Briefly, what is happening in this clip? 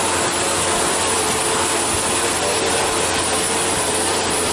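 Bobcat 773 skid-steer loader's diesel engine running steadily at close range, a loud, even drone with a few held tones.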